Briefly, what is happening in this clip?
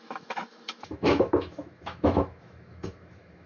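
Hollow knocks of an IKEA Lack side table's legs bumping against 3D-printed plastic couplers as the table is lowered onto the stack.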